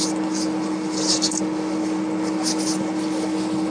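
Dry tissue rubbed across the lips to wipe off lipstick: a few short, faint papery rustling strokes, the loudest about one and a half seconds in, over a steady low hum.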